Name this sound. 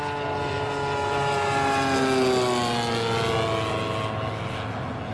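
model airplane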